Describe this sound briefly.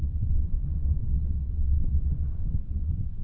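Wind buffeting a shotgun microphone through its furry windscreen, loud and gusty, rising and falling.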